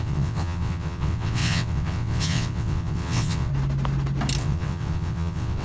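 Hand tools clicking and scraping on metal while the old retractable-step motor is unbolted from under the RV, over a steady low hum that stops near the end.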